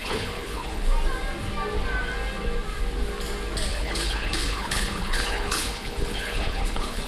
vianden, evening bells and fountain
Recorded on a rainy summer evening. The evening bells and a bigger sculture fountain on the square.
Vianden, Abendglocken und Brunnen
Aufgenommen an einem regnerischen Sommerabend. Die Abendglocken und ein großer Skulpturenbrunnen auf dem Marktplatz.
Vianden, carillon du soir et fontaine
Enregistré par un soir d’été pluvieux. Le carillon du soir et une grande fontaine sculptée sur la place.
Project - Klangraum Our - topographic field recordings, sound objects and social ambiences